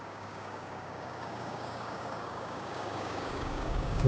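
Jaguar F-Pace SUV rolling slowly up to the curb: a steady hiss of tyres and engine that grows gradually louder as it nears, with a low rumble joining near the end.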